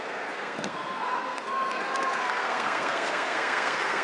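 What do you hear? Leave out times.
Football stadium crowd.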